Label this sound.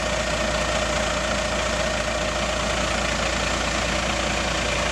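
truck engine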